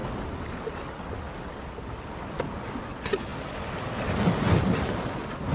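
Sea waves washing on the shore, with wind buffeting the microphone; the low rumble swells louder about four and a half seconds in, and a couple of small clicks come through.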